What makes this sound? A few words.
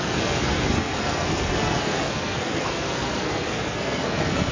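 wind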